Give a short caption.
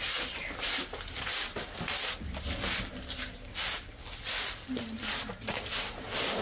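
Short straw hand broom sweeping a concrete floor.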